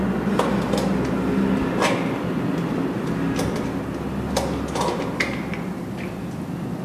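Scattered sharp clicks and taps of a screwdriver working the screw terminals of the MCBs in a distribution board, about seven in a few seconds, at irregular intervals.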